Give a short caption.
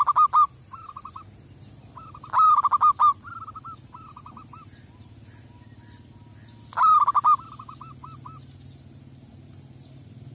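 Zebra dove (merbok) cooing.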